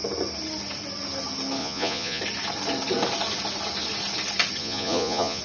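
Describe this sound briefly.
Cassava frying in hot oil in a wok, a steady sizzle.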